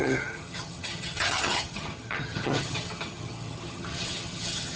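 Paper handling: pages of booklets being turned and shuffled, a few short rustles and light knocks, over a low steady hum.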